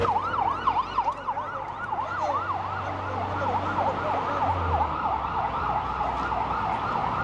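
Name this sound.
police siren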